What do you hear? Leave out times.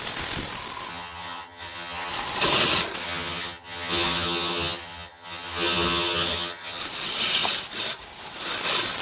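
Wood lathe turning a segmented wooden vessel while a turning tool cuts it: a continuous rasping hiss of wood being shaved off, broken by brief gaps, with a faint steady whine underneath.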